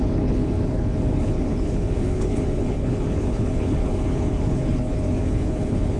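Claas Mega combine harvester running under load while cutting wheat, heard from inside the cab: a steady, loud drone of engine and threshing machinery with a constant hum.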